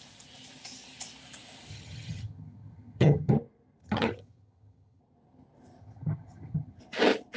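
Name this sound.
hair brush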